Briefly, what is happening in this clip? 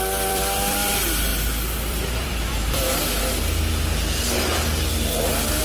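An engine running steadily.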